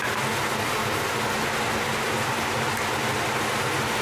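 Steady low hum and hiss of kitchen background noise, with a faint click just after the start as a spoon touches a dish while puree is served.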